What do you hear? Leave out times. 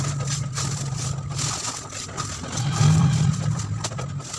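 Pieces of coconut-shell charcoal clinking and rattling as they are scooped by hand into a plastic bag, with the bag rustling: a run of irregular small clicks.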